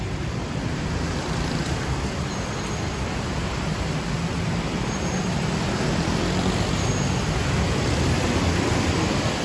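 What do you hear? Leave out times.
Busy city road traffic.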